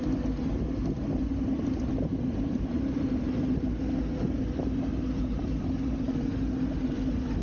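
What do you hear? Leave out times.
Steady road-traffic rumble along a city street.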